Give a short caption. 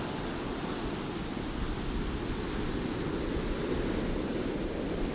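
Rough surf breaking on a sandy beach: a continuous rush of breaking waves and foam that swells and eases.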